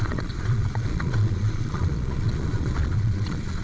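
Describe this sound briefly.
Wind buffeting the microphone and water rushing past a windfoil board under way, a steady low rumble with frequent small slaps and splashes.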